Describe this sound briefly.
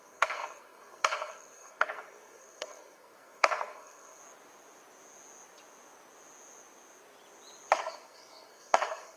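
Felling wedges being driven into the cut of a standing tree with hammer blows.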